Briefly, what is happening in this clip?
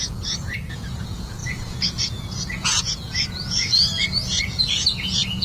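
Nestling birds begging.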